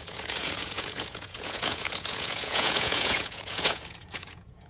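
Clear plastic shrink-wrap on a small cardboard box crinkling as it is pulled off, loudest a few seconds in, then dying away near the end.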